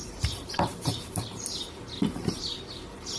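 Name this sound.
birds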